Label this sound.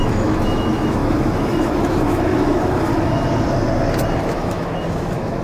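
reversing alarm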